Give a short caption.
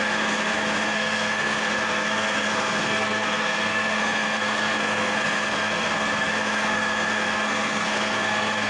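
John Deere 8100 tractor's six-cylinder diesel running steadily while pulling a John Deere 946 MoCo discbine through standing hay, heard from inside the cab.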